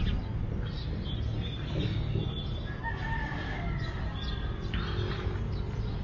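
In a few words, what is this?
rooster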